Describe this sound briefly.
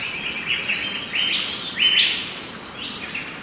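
Forest birds chirping and calling over a faint ambient hiss, many short overlapping calls.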